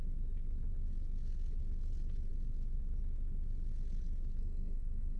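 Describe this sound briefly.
Steady low rumble of a car idling, heard from inside the cabin, with a few faint clicks from handling and eating food.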